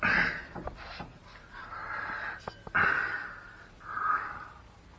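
A man breathing noisily in several short breaths while leaning over an engine bay, with a few light clicks and knocks from handling.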